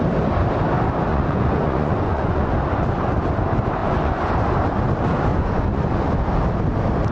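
Steady noise of motorway traffic: lorries and cars passing at speed on both carriageways, their tyres and engines blended into one continuous sound.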